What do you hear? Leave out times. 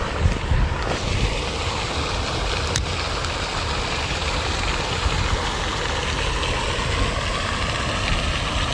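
Spinning reel whirring steadily as it is cranked on a slow lure retrieve, over the continuous splashing of a pond fountain.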